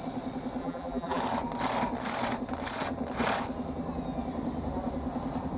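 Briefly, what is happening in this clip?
Electric drill boring a dowel hole into an aluminium motorcycle crankcase at a stripped stud hole.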